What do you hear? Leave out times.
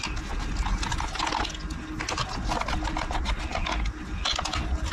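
Small screwdriver taking screws out of a Corsair K95 RGB Platinum keyboard's top plate: irregular sharp clicks, taps and scrapes of the tool against the screws and the exposed mechanical key switches, with hands handling the keyboard.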